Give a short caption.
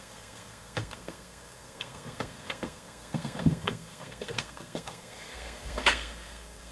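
Sealed cardboard trading-card boxes being handled and shifted on a table: scattered knocks and slides.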